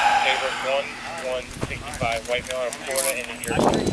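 Indistinct voices talking in the background, with a short burst of noise at the start and a rustling noise near the end.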